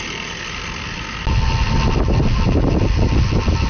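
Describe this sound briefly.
Wind buffeting a bike-mounted camera's microphone on a moving road bike, with tyre noise on a concrete road.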